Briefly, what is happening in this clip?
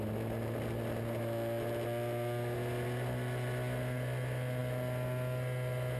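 Engine and propeller of a radio-controlled Extra 260 model aerobatic plane, heard from its onboard camera.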